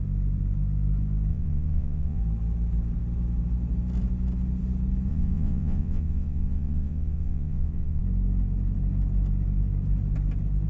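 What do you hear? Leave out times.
Car engine and tyre rumble heard from inside the cabin while driving over brick paving, the engine's pitch rising and falling as the car speeds up and slows.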